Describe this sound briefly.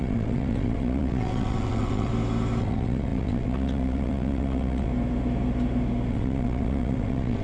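Komatsu PC16 mini excavator's diesel engine running steadily.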